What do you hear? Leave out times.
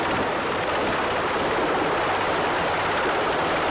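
MH-60S Sea Hawk helicopter flying low over a carrier flight deck; its rotor and engines make a steady, even rushing noise throughout.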